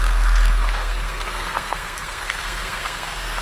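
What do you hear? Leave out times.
Tyres of a slow-moving Ford Kuga rolling over a stony dirt track.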